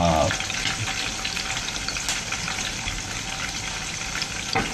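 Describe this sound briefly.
Fish frying in hot oil in a pan.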